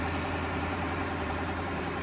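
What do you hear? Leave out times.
Wirtgen W210 road milling machine's twin Cummins QSL9 diesel engines running at about 1000 rpm idle.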